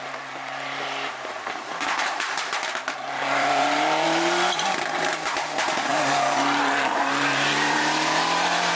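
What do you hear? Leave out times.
Rally cars driven hard one after another through the bends, their engines revving up through the gears with a sharp drop in pitch at each shift.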